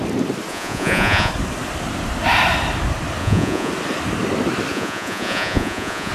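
A few footsteps crunching through dry fallen leaves, spaced a second or more apart, over low wind rumble on the microphone.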